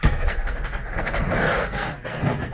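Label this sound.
paintbrush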